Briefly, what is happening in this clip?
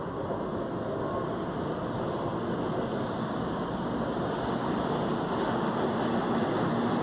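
Subway train approaching through the tunnel: a steady rumble that grows louder.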